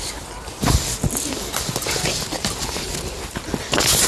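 Scattered short knocks and thumps, the loudest about a second in and another right at the end, over a faint low rumble and faint voices.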